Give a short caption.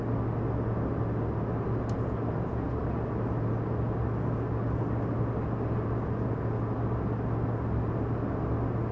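Steady cabin noise of a Canadair CRJ200 regional jet with its two rear-mounted turbofans running: an unchanging low drone over an even rush of air.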